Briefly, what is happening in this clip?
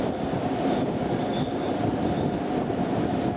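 Train running on the rails, with wheels clattering over the rail joints.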